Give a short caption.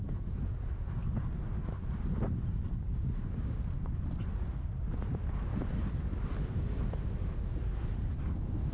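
Steady wind buffeting the microphone of a rider's camera as the horse moves at speed across open ground, a dense low rushing noise.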